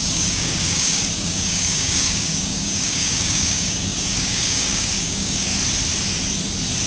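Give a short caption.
Gravity-feed spray gun hissing as compressed air atomises clearcoat.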